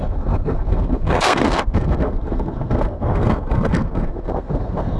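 Wind buffeting the camera's microphone: a loud, gusty rumble with a stronger burst about one and a half seconds in.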